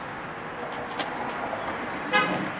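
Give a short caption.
Street traffic noise.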